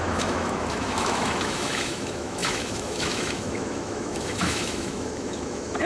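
Water poured from a bucket, trickling and splashing over a plastic kayak hull. Near the end comes a short, loud vocal sound.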